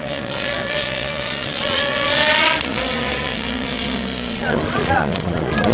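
Racing motorcycle engine at high revs, its pitch climbing and then dropping sharply just under three seconds in, then holding a lower steady note. Voices take over near the end.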